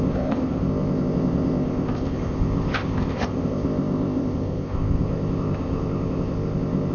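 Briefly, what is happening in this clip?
JCB backhoe loader's diesel engine running steadily under load as the backhoe digs, heard from inside the cab, with scattered knocks from the arm and bucket.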